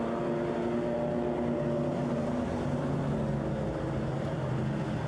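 Street stock race cars' engines running together as a pack circles a dirt oval, a steady engine note that dips slightly in pitch about halfway through.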